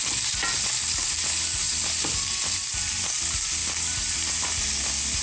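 Chopped tomato, onion and garlic sizzling in hot oil in a pan as they are sautéed and stirred, with a few light clicks of a utensil against the pan.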